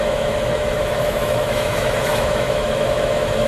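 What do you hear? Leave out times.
A machine running steadily: a constant engine-like drone with a steady hum that sits over a rushing noise.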